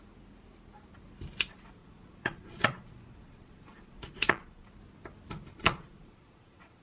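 Kitchen scissors snipping through cucumber kimchi in a ceramic bowl: a string of about seven sharp snips and clinks at uneven intervals, the loudest near the middle and near the end.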